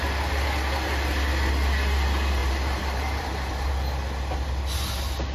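JR Shikoku 1200 series diesel railcar running past at close range: a steady low engine drone under the rush of wheels on rail. A brief hiss comes about five seconds in.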